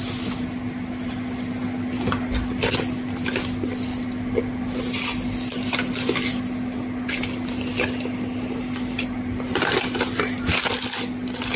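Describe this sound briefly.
Tweezers and small metal tools clinking and scraping on a workbench in scattered bursts while wires are handled for soldering, over a steady low hum.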